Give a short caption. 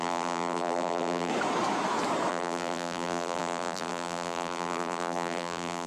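Passing motor traffic.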